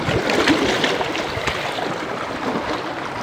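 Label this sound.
waves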